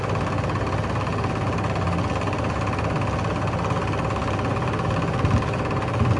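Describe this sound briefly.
Steady rapid mechanical clatter and hiss of a film projector running an 8 mm home movie.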